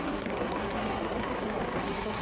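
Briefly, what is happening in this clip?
Steady low mechanical hum, like an engine or generator running, with a few faint clicks.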